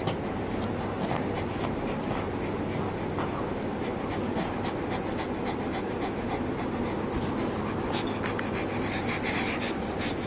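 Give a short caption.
A pug panting steadily, with faint scattered clicks and rustles.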